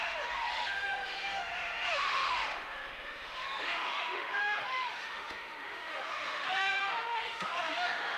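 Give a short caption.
Continuous speech.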